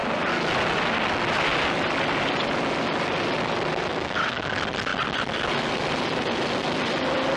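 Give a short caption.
A racing kart at speed heard from onboard: a steady rush of wind and road noise over the microphone, with the engine note faintly rising and falling as the kart goes through the corners.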